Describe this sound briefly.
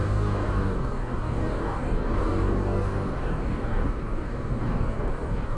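Honda scooter's engine running on the move under wind and road noise.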